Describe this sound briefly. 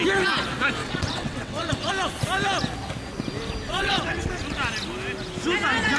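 Several voices shouting short calls across a football pitch during play, each cry rising and falling in pitch.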